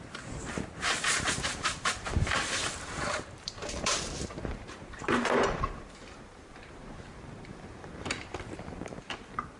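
Dry sunflower seeds rattling and shifting in a mesh bag as the bag is lifted and handled, then a louder thump about five seconds in as the bag of seeds is set down in a stainless steel sink. A few light knocks follow.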